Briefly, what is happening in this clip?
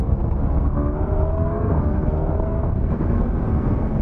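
Yamaha R1 sportbike's inline-four engine, fitted with an aftermarket exhaust, pulling hard through the gears.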